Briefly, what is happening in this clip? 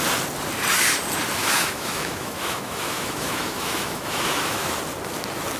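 Rustling and handling noises as a person crouches and works a tent guy line and peg in grass: a few short, hissy bursts.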